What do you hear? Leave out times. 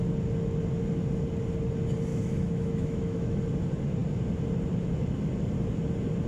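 Cabin noise of an Airbus A320neo on its descent, heard from a window seat beside the engine: a steady rush of airflow and engine drone with a constant hum-like tone running through it.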